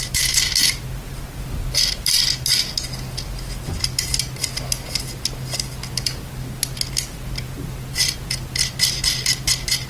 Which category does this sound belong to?
Soundscapes > Indoors